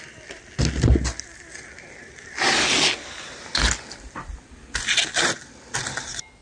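Large knife carving through the crisp, crusty skin of a piece of roast meat on a wooden board, in a series of crunches and scrapes, with a heavier knock about a second in.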